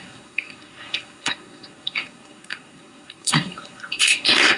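A person chewing kettle-cooked barbecue potato chips: faint scattered crunches and mouth sounds, then louder crunching over the last second and a half.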